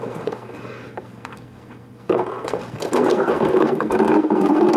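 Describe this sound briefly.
Clicks and knocks as a hose clamp and coolant hose are worked off an engine's coolant pump.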